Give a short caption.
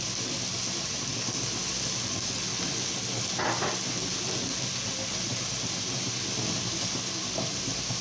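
Rice-stuffed beef intestines sizzling steadily as they fry in oil in a pan. There are a few short knocks as the pieces are turned with a wooden spoon.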